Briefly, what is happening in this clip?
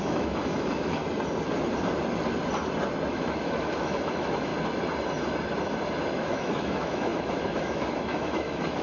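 Open-top freight wagons of a passing freight train rolling by close at hand: a steady, loud noise of wheels on rails.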